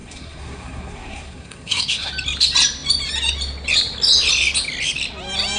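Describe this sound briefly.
A flock of lorikeets calling with high-pitched chirps while they crowd onto a person's arms to feed.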